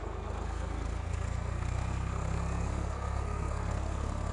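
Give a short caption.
Swaraj 960 FE tractor's diesel engine running steadily under load while it drives a rotary tiller through dry soil.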